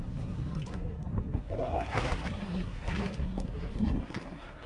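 Wind buffeting the microphone over water sloshing against a kayak hull, with scattered small splashes.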